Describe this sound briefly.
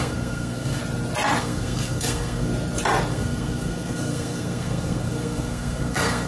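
Metal chopsticks clicking against ceramic side dishes and bowls while food is picked up: about seven short, sharp clicks spread unevenly, over a steady low room hum.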